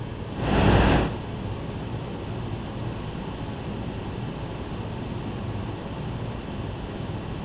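Steady low outdoor rumble and hum, with a brief loud rush of noise about half a second in.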